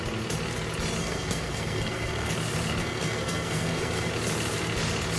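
Pothole-patching truck's engine idling steadily, with one sharp click near the end.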